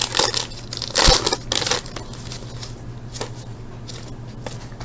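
A 2010 Bowman Chrome foil card-pack wrapper being torn open and crinkled by gloved hands, with a sharp crackle about a second in and a few smaller crackles, then quieter handling of the cards over a faint steady hum.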